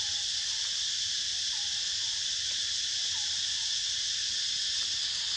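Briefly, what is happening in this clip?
Steady, high-pitched insect chorus droning without a break.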